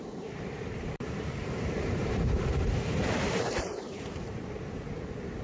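Ocean surf washing over and around shoreline rocks, with a wave breaking that swells louder about one and a half to three and a half seconds in before easing back.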